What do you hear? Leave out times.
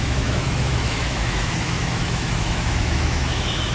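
Steady rain falling on wet pavement, a constant hiss with a low rumble underneath.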